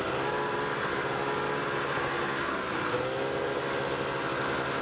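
Snowmobile engine running steadily at speed. Its pitch dips briefly about three seconds in and climbs back as it eases off and speeds up again.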